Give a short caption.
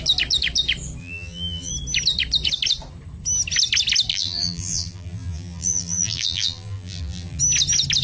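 Bar-winged prinia (ciblek) singing.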